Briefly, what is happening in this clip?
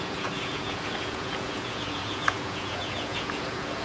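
Backyard birdsong in repeated short, fast chirping trills, with low clucking from hens, over a steady hum.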